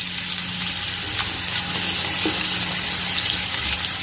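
Freshly sliced red onions sizzling steadily in hot ghee in a large aluminium pot, being stirred with a wooden spatula at the start of frying.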